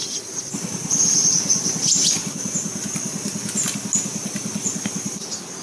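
Insects chirring in a steady high tone. A low, rapid throbbing of about ten pulses a second starts about half a second in and stops near the end, and there is a short rustle about one and a half seconds in.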